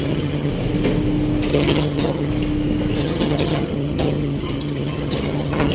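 Ferry engine running with a steady low rumble and a constant hum. A few footsteps and knocks on the steel gangway plates come over it.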